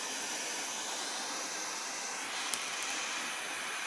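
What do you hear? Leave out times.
Handheld blowtorch flame hissing steadily as it heats a copper pipe joint for soldering.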